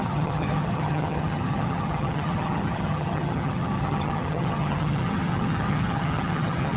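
Kitchen extractor hood fan running with a steady low hum, with a few faint knocks of a wooden spatula stirring food in a stainless steel pot.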